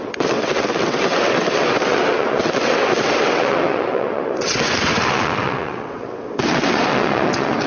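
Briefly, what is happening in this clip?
Professional fireworks display: aerial shells bursting one after another, each sudden bang trailing off in an echo.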